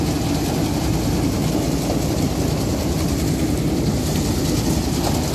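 NSG 930 combine harvester's diesel engine running steadily, a loud even drone with no change in speed.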